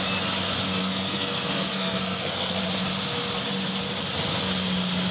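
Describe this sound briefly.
Kubota rice combine harvester's diesel engine running steadily as the machine cuts and threshes rice, a continuous low mechanical hum.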